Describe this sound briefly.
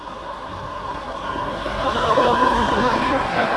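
Locomotive-hauled passenger train passing close by.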